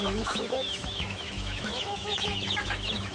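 A brood of day-old Dominant CZ pullet chicks peeping: many short, high, arched peeps overlapping one another, over a low steady hum.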